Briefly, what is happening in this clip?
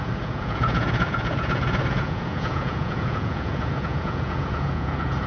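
CC 201 diesel-electric locomotive hauling a passenger train slowly toward the listener. Its diesel engine runs with a wavering pitch, and the low rumble grows louder as it nears.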